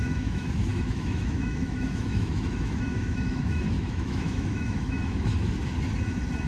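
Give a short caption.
Coal gondolas of a BNSF freight train rolling steadily past at close range: a continuous rumble and rattle of steel wheels on rail, with faint steady high-pitched tones running over it.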